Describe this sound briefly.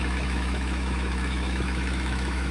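Tractor diesel engines running loud and steady.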